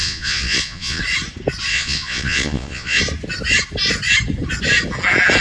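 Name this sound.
sheep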